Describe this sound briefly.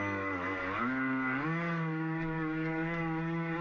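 Electric motor of a Rio EP radio-controlled boat whining at speed, its pitch dipping and climbing again several times as the throttle and load change in the rough water, with a thin steady high whine over it.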